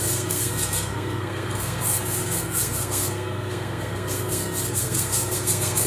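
Pastry brush swept over thin yufka dough sheets, wetting them with water: soft brushing strokes, a few a second, in short runs.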